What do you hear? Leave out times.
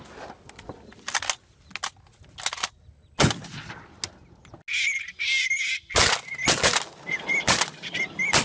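Shotgun shots fired at ducks in flight, a long irregular string of sharp cracks that often come in quick pairs or triples.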